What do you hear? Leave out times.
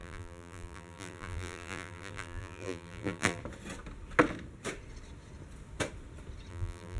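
Short spade digging into stony soil: irregular scrapes and clinks of the blade against earth and stones.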